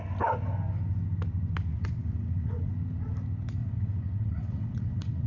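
A dog barks twice in quick succession, two short loud barks, then a steady low hum with scattered sharp clicks.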